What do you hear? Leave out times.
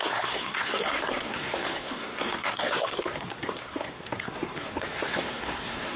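Zander being lifted by hand out of the water into a small boat: scattered knocks and handling noises against the boat.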